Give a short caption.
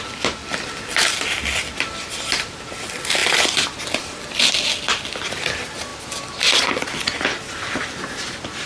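Hands handling packaging: scattered crinkles and rustles of bubble wrap and stiff paper.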